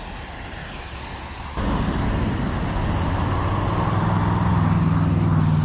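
A steady low engine hum comes in abruptly about one and a half seconds in and grows a little stronger toward the end, over faint outdoor background noise.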